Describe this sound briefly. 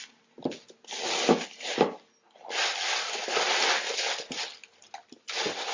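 Packing paper crinkling and rustling in irregular bursts as it is handled and stuffed into sneakers.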